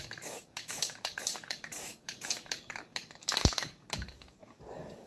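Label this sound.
spray can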